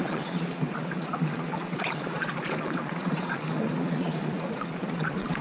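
A canoe being paddled: soft splashes and trickling water from the paddle strokes, with scattered small drips and one sharper splash about one and a half seconds in.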